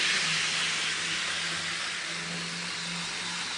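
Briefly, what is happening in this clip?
HO-scale Lima FS ETR 401 Pendolino model train running on the layout's track: a steady electric motor hum with a hissing wheel-on-rail rush.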